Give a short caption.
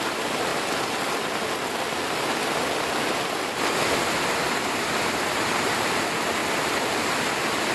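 Heavy rain pouring down in a steady, dense hiss, with water dripping and streaming off the wet wooden poles of a hut.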